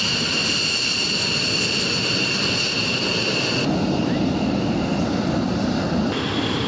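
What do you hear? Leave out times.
F-15E Strike Eagle fighter jets taxiing, their twin jet engines running with a steady high-pitched whine over a rushing noise.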